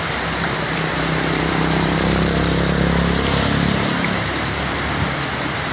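Steady hiss of rain and wind, with a motor vehicle's engine passing by, growing louder to a peak about two and a half seconds in and fading out soon after.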